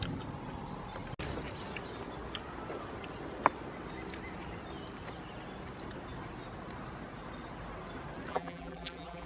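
Steady high-pitched insect chorus, with a few sharp light clicks, the clearest about a third of the way in.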